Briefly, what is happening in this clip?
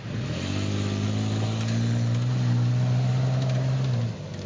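Toyota FJ Cruiser's engine pulling up a dirt slope.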